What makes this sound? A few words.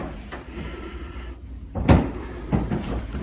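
footsteps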